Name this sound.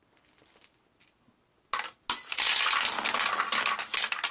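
marble run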